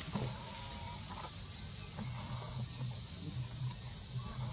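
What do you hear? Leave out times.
Steady high-pitched chorus of insects.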